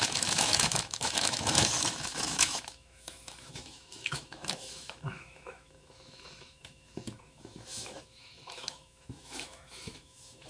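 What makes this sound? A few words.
plastic packaging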